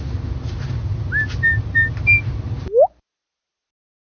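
Four short whistled notes over about a second, followed by one quick upward whistled glide about three seconds in, the loudest sound, over a steady low room hum; then everything cuts off abruptly.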